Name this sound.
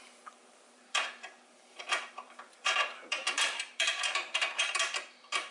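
band saw table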